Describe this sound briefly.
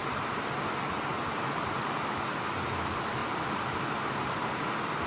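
Steady rush of water spilling over a small concrete weir into a stream.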